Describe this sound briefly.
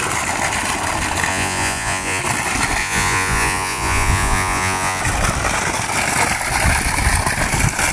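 Swimming-pool water splashing and lapping around a child paddling in an inflatable ring, a steady noisy wash.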